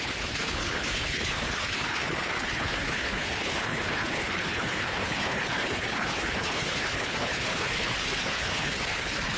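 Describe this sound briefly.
Steady road and wind noise of a moving car, an even hiss that holds level without a break.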